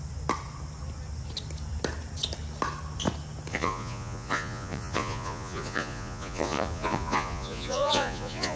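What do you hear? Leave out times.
Pickleball rally.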